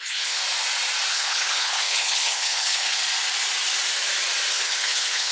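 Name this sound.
hair styler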